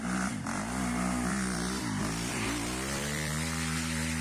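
Dirt bike engine revving hard as it climbs past close by. The revs drop and rise again several times, then hold steady and high for the last second or so.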